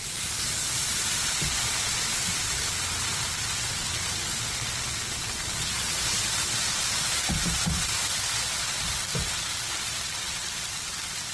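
Chili-marinated webfoot octopus (jjukkumi) sizzling as it is spooned into a hot wok. The sizzle starts suddenly just after the start, and a few dull knocks come about halfway through.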